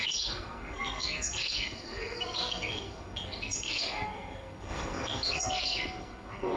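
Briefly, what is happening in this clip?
European goldfinch singing in its cage.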